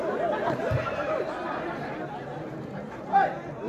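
Crowd of spectators chattering and calling out over one another at a volleyball match, with one louder shout and a sharp knock near the end.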